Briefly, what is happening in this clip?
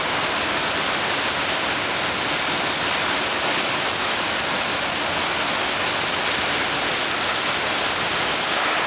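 Steady, loud rushing noise of a packaging line's conveyors and crate-rotating machinery: an even hiss with no distinct knocks or clatter.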